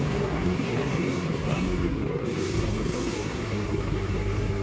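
Small engine running steadily: a constant hum with a fast low pulse.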